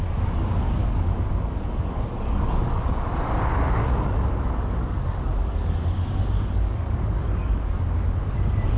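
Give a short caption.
A car driving on a road: steady road and engine rumble.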